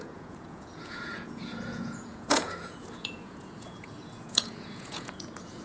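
A few sharp clicks and knocks of footsteps over rubble-strewn ground, the two loudest about two and four seconds in, over a quiet outdoor background with a couple of faint, short high chirps.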